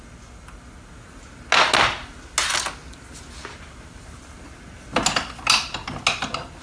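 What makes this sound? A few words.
hammer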